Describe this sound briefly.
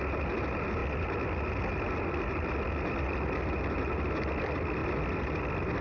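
Steady wind rush over an action camera's microphone on a road bike moving at about 25 to 40 km/h, mixed with tyre noise on asphalt. A faint steady high whistle runs through it.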